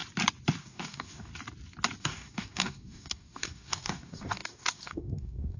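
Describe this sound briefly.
A knife mixing spiced minced meat in a clear plastic tub: quick, irregular clicks and scrapes of the blade against the plastic.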